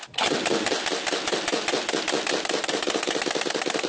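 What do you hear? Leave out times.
AA-12 fully automatic 12-gauge shotguns firing long continuous bursts of rapid shots.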